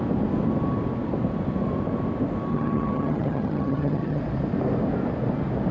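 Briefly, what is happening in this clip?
Distant fireworks display heard as a continuous low rumble, many bursts merging together, mixed with traffic noise.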